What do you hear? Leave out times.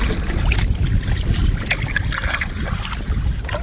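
Kayak paddle strokes on the open sea: the blades splash in and out of the water, over a steady low rumble of wind and water against the hull.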